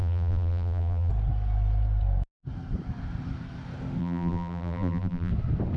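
Nissan Skyline R34 25GT Turbo's RB25DET turbocharged straight-six idling steadily. The sound drops out for a moment about two and a half seconds in, then comes back as a more uneven low rumble.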